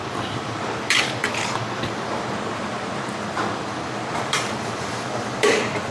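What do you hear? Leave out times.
Metal spatulas clanking and scraping against a large steel wok as a big batch of fried rice is stirred.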